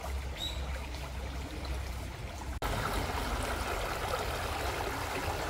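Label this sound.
river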